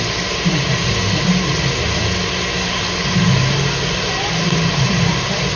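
Diced ham, onion and garlic sizzling steadily in a pot as the splash of gin cooks down, over a low rumble.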